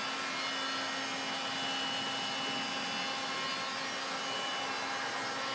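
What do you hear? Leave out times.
Handheld electric heat gun running steadily, a constant blowing noise with a low hum from its fan motor, as it heats window tint film on a car's side window.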